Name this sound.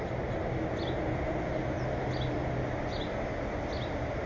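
bird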